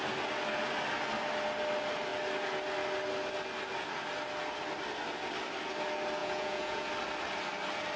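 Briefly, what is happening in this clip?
Prototype electromagnetic motor (the Ismael motor) running steadily on battery power during a test run: a continuous whir with a few steady whining tones over a rushing hiss.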